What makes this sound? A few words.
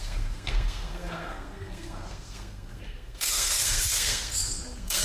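sword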